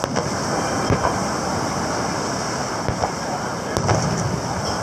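Distant aerial firework shells bursting: about five sharp bangs, spaced unevenly, the loudest about four seconds in.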